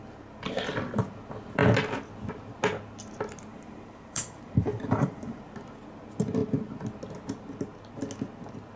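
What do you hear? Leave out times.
K'nex plastic rods and connectors being snapped together and handled on a wooden tabletop: irregular small clicks and light knocks, with a few sharper clacks now and then.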